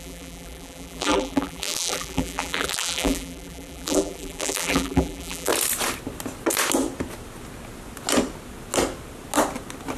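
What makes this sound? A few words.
slime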